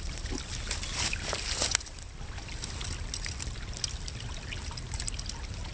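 Water trickling steadily, with scattered sharp crackles and pops from a small twig campfire.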